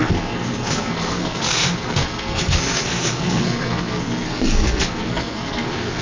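Steady rushing of water flowing into an 800-gallon aquaponics fish tank, with two brief knocks about two and five seconds in.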